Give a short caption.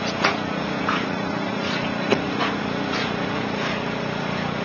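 Scattered sharp clicks and taps as a Rottweiler mouths and paws a small plastic toy on concrete, over a steady low hum.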